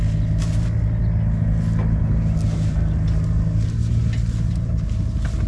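A steady low engine drone, unchanging in pitch, with a few faint ticks over it.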